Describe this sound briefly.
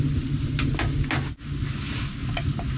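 Food sizzling in a pan on a wood stove while being stirred, with a few sharp clicks scattered through.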